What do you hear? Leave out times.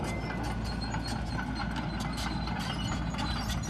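Sumitomo SH130 hydraulic excavator's diesel engine running steadily under load.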